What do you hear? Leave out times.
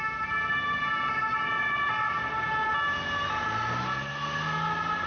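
French two-tone emergency siren, alternating a high and a low note.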